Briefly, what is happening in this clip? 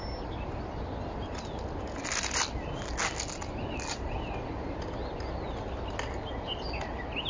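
Wild birds chirping and singing over a faint steady outdoor background.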